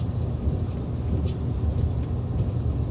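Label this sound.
train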